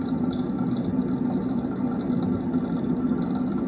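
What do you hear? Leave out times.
Bunn VPR commercial pour-over coffee maker finishing its brew, with coffee trickling steadily from the brew funnel into the glass decanter.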